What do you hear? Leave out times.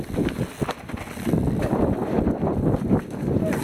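Mountain bike ridden down a rough trail, heard through a helmet-mounted microphone: wind buffeting the mic over the rumble and rattle of tyres and bike on the ground.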